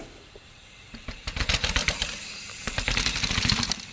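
A bicycle being ridden over rough ground: tyre and frame rattle with rapid clicking, building up from about a second in and staying loud.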